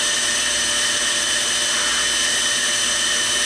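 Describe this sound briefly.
Milltronics RW15 CNC vertical machining center powered up and running, a steady whirring hum with several high, steady whines.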